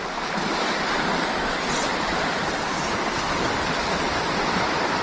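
Fast, full river water rushing steadily, a constant even wash of sound.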